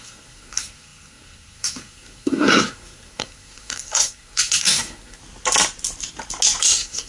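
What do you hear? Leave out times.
Irregular sharp clicks and cracks as fully dried, hard-shelled golden shower (Cassia fistula) seed pods are cut and broken open with pruning shears.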